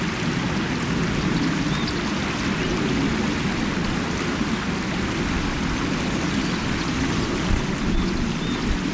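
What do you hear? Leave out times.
Shallow river water running over stones, a steady, even rush of flowing water.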